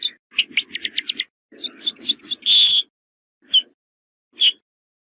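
Ortolan bunting singing. A run of quick repeated notes is followed by a second run of higher notes that ends in a longer, louder note about two and a half seconds in. After that come single notes about a second apart.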